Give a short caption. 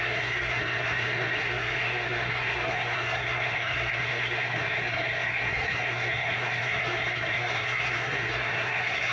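Diesel locomotive sounds from the HO-scale model.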